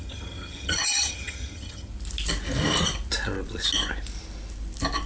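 Cutlery clinking against a plate in a handful of short, sharp strokes, the loudest about half a second in.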